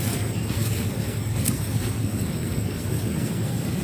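Steady low rumble of wind on the microphone, with a couple of faint sharp snips as sweet potato vines are cut with scissors.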